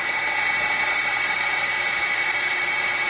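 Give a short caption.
Surface grinder running with its wheel not cutting: a steady machine whine with a high tone.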